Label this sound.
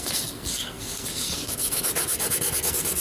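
drawing on paper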